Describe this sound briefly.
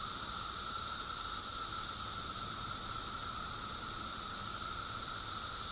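Dense chorus of periodical cicadas (Magicicada) calling, a steady unbroken high hiss with a steady lower drone under it.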